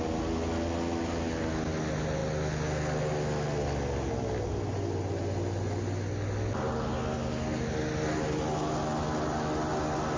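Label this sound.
airboat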